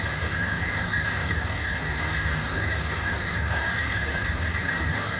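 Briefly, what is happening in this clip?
Miele W4449 front-loading washing machine tumbling laundry in water during a wash: its drum motor runs with a low rumble and a steady whine, while water sloshes and small ticks come and go.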